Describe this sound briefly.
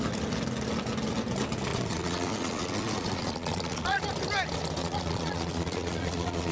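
Drag-race car engines idling with a steady low rumble, crowd voices over it.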